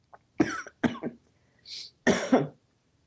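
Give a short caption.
A person coughing in short fits, with a throat-clearing sound before the first coughs, because coffee went down the wrong pipe.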